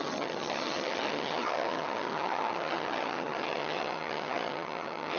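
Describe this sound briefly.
415-series electric train pulling out and running past close by, its wheels clacking over the rail joints.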